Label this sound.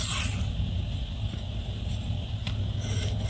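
knife sharpening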